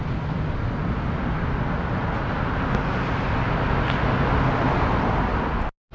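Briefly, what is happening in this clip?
City street ambience.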